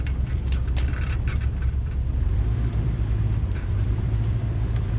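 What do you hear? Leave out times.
Off-road SUV engine running low and steady as the vehicle crawls over a rough dirt trail, its note rising and falling with the throttle. A few brief knocks and rattles come from the vehicle over the bumps.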